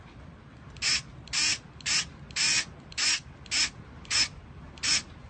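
Skil 4V cordless screwdriver run in about nine short bursts, roughly two a second, starting about half a second in, as it drives a screw back into a metal case.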